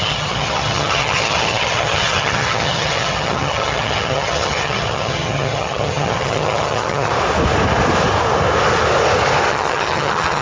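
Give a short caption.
A Boeing 737-800's twin CFM56-7B turbofan engines running at low taxi power as the jet rolls past.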